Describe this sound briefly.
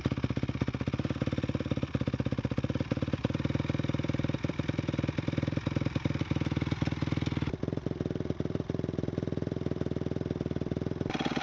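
Honda CRF250 dirt bike's single-cylinder four-stroke engine.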